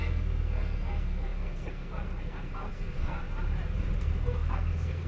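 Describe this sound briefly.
On-board noise of a Volvo B5LH hybrid double-decker bus on the move.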